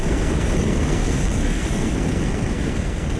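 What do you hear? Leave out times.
Airflow of a paraglider in flight buffeting an action camera's microphone: a loud, steady, low rumbling wind noise with no engine in it.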